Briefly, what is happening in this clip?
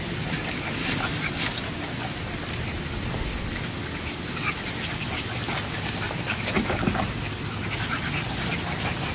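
A litter of boxer puppies playing and feeding: scattered small puppy sounds and panting over many light clicks and scuffles.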